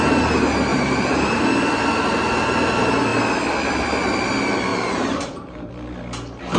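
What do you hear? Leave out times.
Electric DeWalt drill driving a self-tapping screw through the sheet-metal inner tail panel.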